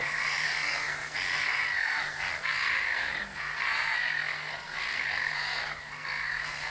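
A dense chorus of many harsh, croaking animal calls overlapping without a break, thinning out near the end.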